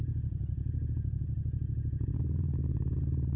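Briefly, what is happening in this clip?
Yamaha MT-07's 689 cc parallel-twin engine running at low road speed, recorded raw with no wind noise.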